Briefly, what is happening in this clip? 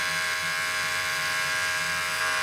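Handheld electric hair clipper buzzing steadily as it trims a beard.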